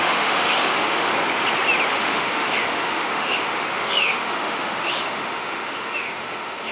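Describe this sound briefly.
Ocean surf breaking and washing: a steady rushing noise.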